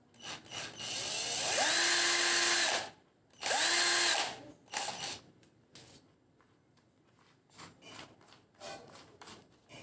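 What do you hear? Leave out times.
Electro Power 12 V cordless drill/driver motor run in about six or seven short trigger bursts.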